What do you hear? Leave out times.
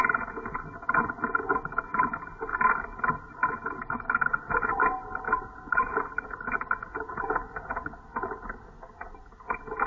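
Kaleidoscope being turned close to the microphone: a run of small irregular clicks and rubbing as the tube rotates and its colored pieces shift.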